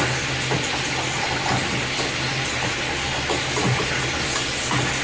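Food sizzling in a cooking pan: a steady hiss over a low steady hum, with scattered light clicks of a utensil stirring against the pan.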